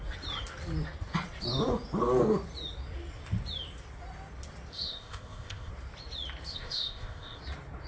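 A small bird on the ground giving repeated short, high chirps, each one falling in pitch. About two seconds in there is a brief, lower whine-like sound.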